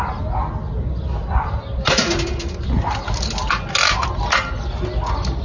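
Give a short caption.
Lever-action BB rifle (Mendoza Vaquero) firing.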